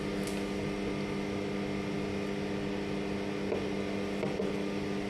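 Steady low hum in the room, broken by a sharp tap a little before four seconds in and two quick taps about half a second later, as a finger handles the GoPro Hero 10 and taps its touchscreen.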